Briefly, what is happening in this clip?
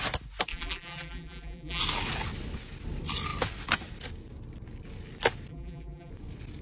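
Close-miked eating: a run of irregular crunchy bites and chewing of crisp baklava pastry and other food, with a fork scraping a bowl and plastic crinkling between them.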